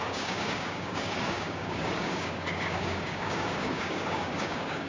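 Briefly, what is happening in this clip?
CSX freight train's coal hopper cars rolling past, steel wheels clacking over rail joints amid a steady rumble.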